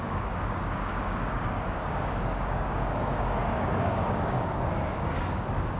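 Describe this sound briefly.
Steady road traffic noise from cars passing on the road below, swelling and easing gently, with wind rumbling on the microphone.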